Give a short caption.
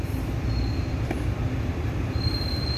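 Taiwan Railways train approaching slowly, a low rumble that gradually grows louder.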